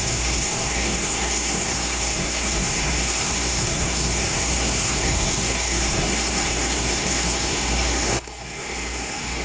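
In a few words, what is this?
noise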